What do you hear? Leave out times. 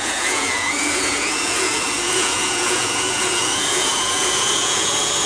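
Electric stand mixer running, its motor whining steadily as the beater works butter, eggs and flour into a tart dough.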